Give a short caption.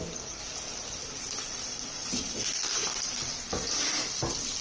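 Yogurt-marinated minced mutton (keema) frying in hot oil in a pan.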